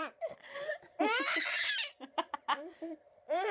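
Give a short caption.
A toddler and a woman laughing together in several short bursts.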